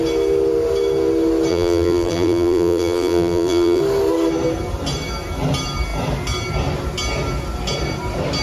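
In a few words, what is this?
pendulum ride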